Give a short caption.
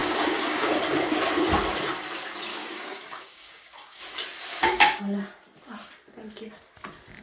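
Blocked toilet being plunged with a plastic bag wrapped over a toilet brush: irregular splashes and sloshes in the bowl.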